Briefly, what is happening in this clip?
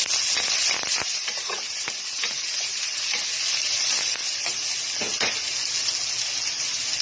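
Chopped red onion and garlic sizzling in hot oil in a pot, the sizzle starting sharply as the onion goes in. Frequent clicks and scrapes of a wooden spatula stirring against the pot run through it.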